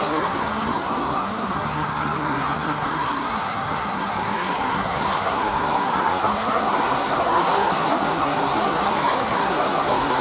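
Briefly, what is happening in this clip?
Steady noise of road traffic on wet roads.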